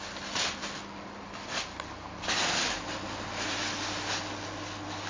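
Thin plastic bag crinkling and rustling in irregular bursts as a cat plays on it, the longest burst about two and a half seconds in.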